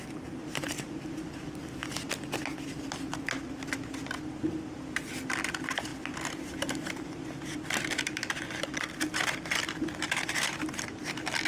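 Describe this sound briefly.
Sheet of origami paper crinkling and crackling as fingers crease and shape it, in many small irregular crackles. A steady low hum runs underneath.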